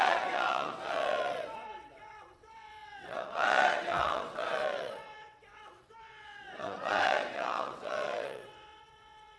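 A large crowd shouting in unison in three loud rounds, each a couple of seconds long, in response to a speech. Near the end the shouting stops and a steady tone with overtones holds.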